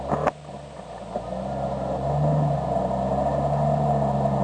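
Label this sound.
jeep engine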